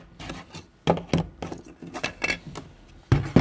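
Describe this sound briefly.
Handling noise: the plastic housing parts of a Nokia 3310 clicking and knocking as they are pulled apart and set down on a tiled floor.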